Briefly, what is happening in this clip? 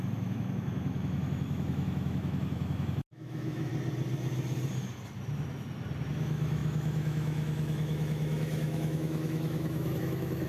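Scania V8 truck engine running under way, heard from inside the cab.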